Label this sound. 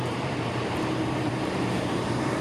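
freight train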